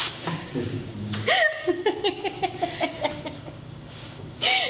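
A woman laughing hard in runs of quick pulsed 'ha-ha' bursts, broken by sharp breaths drawn in three times.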